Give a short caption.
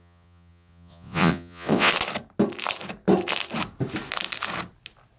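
Thick clear glitter slime being squeezed and pressed by hand.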